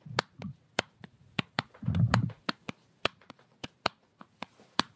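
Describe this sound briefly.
Wooden-handled rake dragged over wet grass and soil, the handle carrying the camera: a steady run of sharp clicks and taps.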